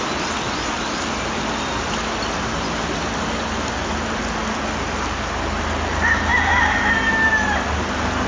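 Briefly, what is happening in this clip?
Steady rushing of a shallow, rocky river over rapids.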